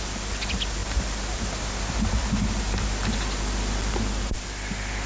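Handling noise from a handheld 1984 JVC GR-C1 VHS-C camcorder picked up by its own microphone: a steady low hum under scattered soft knocks, with a sharp click about four and a half seconds in.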